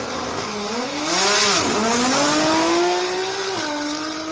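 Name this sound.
race car engine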